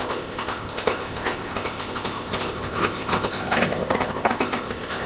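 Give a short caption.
Busy indoor shopping-mall ambience: a steady rumble and hubbub.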